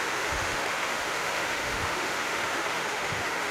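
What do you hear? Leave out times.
Small waterfall pouring down a rock chute into a pool.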